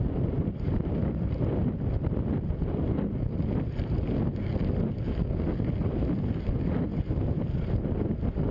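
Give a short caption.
Steady wind noise on the microphone of a camera riding on a mountain bike, over the crunch and rattle of its tyres rolling on a gravel road.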